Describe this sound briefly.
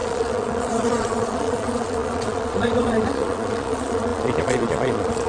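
Many wasps buzzing at their large hanging paper nest: a steady drone.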